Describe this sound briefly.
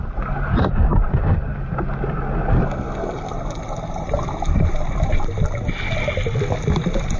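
Underwater sound through an action camera.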